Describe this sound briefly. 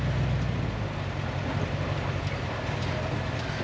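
Full-size off-road truck's engine running steadily at low revs, with a few gentle swells in throttle.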